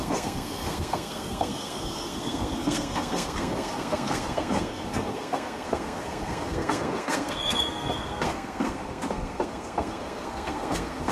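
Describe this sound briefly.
Narrow-gauge passenger coaches rolling past close by, a steady rumble with wheels clicking over the rail joints and a few brief high wheel squeals now and then.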